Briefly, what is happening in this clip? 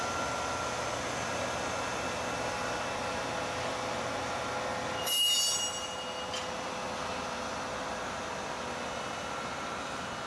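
Speno RR16-M14 rail grinding train rolling slowly past with its engines running, the sound slowly fading as it moves away.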